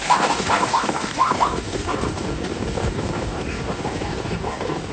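A quick run of short, nasal animal calls, about three a second, loudest in the first two seconds and growing fainter after, over a steady rustling background.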